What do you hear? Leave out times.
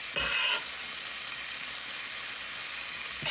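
Beef strips, bell peppers and red onion sizzling steadily in a stainless steel pan as they are stir-fried.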